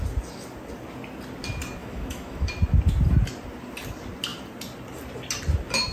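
Spoons and chopsticks clinking lightly against bowls, a dozen or so scattered sharp ticks, some ringing briefly, while two people eat cold cucumber soup. There are soft slurps at the start and again about three seconds in.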